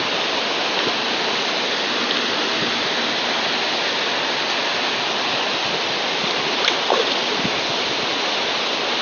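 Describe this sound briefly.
Running water of a shallow stream flowing steadily, with a few faint short ticks now and then.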